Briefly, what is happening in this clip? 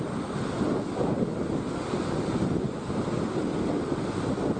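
Heavy surf breaking and washing in one continuous rush, with wind buffeting the microphone.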